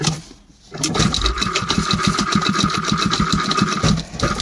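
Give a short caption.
SunStar industrial single-needle sewing machine stitching fast in a few runs with short stops between them, sewing a small rectangle of stitches that outlines a buttonhole.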